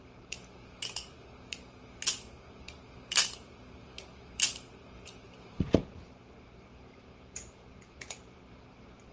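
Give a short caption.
Balisong (butterfly knife) flipping.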